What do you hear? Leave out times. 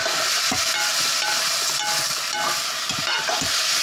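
Food frying in a blackened pot over a wood fire, sizzling steadily, while a metal ladle stirs it, clicking and scraping against the pot over and over.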